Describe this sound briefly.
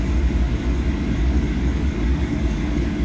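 Steady low rumble and hum inside the cabin of a Boeing 737-800 parked at the gate, with a faint high steady whine over it and no changes throughout.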